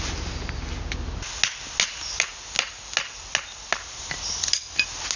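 Seasoned firewood being split down into kindling by hand: about ten sharp wooden knocks, evenly spaced at two or three a second. Before them, a low rumble cuts off suddenly about one and a half seconds in.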